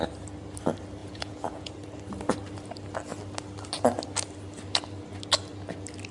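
Big-cat cub sucking milk from a feeding bottle: irregular wet clicks and smacks from its mouth on the nipple, one or two a second, over a faint steady low hum.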